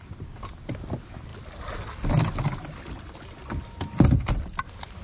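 Knocks and thumps on a bass boat's deck as an angler moves about, with two louder thumps about two and four seconds in, over a haze of rain.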